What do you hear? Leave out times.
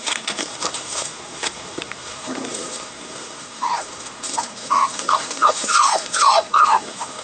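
Five-week-old collie puppies yelping and squealing as they wrestle in play: many short, high calls that drop in pitch.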